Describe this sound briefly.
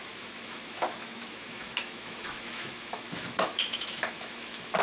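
Kimchi and pork sizzling steadily in a frying pan over a portable gas burner, with scattered knocks and clicks of handling.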